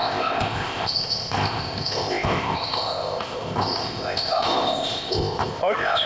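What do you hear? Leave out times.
Basketball bouncing on a hard court amid short high squeaks and players' voices and shouts, all echoing in a large gym hall.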